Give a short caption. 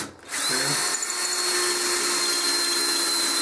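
Electric drill running steadily, boring a hole through thin-walled metal generator frame tubing with a steady high whine.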